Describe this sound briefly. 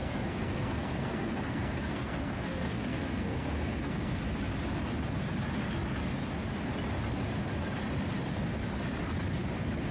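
Freight train of tank cars, open-top hopper cars and boxcars rolling past: a steady, loud rumble of steel wheels on rail, with wheels clicking over the rail joints.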